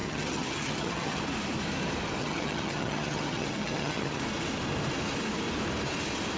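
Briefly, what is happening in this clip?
Freight train of black tank cars rolling past: the steady, loud rumble and clatter of steel wheels on rail, unchanging throughout.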